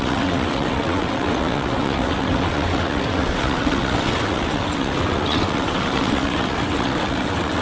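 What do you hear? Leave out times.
A motorboat under way: a steady engine drone mixed with rushing water.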